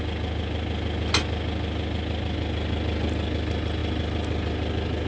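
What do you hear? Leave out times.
Swaraj 843 XM tractor diesel engine idling with a steady low hum.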